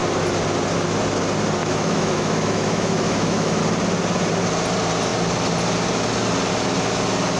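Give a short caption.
Engine and road noise of a moving vehicle, heard from inside the cab.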